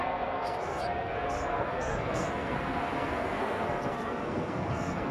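Large airplane's engines running with a steady, loud noise and a faint steady whine. A few short, high chirps sound over it.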